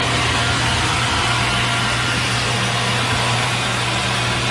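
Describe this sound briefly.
Ecovacs Deebot robot vacuum running on a hardwood floor, a steady motor and brush whir.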